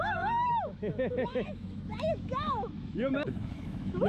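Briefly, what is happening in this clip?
Excited human voices whooping, shrieking and laughing in short bursts of rising and falling pitch, over a steady low rumble.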